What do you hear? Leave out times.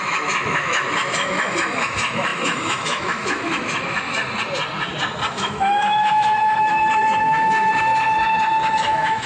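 Model pannier tank steam locomotive running with sound: a rapid, steady chuffing.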